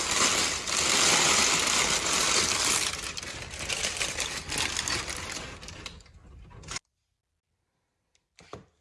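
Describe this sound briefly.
Paper shopping bag and packaging rustling and crinkling as boxes are handled and lifted out.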